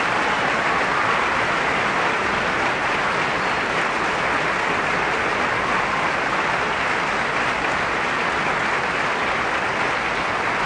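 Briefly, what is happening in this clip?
Theatre audience applauding a ballet soloist's bow.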